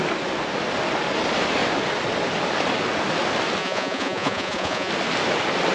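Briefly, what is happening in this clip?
Small sea waves washing against a rocky shoreline, mixed with wind: a steady, even hiss that swells a little now and then.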